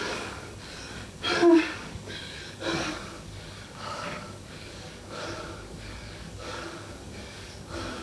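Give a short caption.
A woman breathing hard and heavily, out of breath and exhausted after seated chair exercise.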